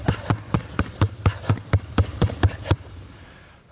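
Two basketballs dribbled hard and fast together on a hardwood gym floor, both balls striking at the same moment in a steady rhythm of about four bounces a second. The bouncing stops about three seconds in.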